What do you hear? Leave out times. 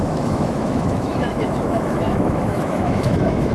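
Wind buffeting the camera's microphone, a steady low rumble.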